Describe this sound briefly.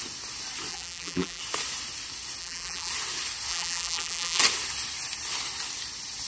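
Dry plant stalks rustling and crackling, with irregular sharp snaps, over a steady high hiss.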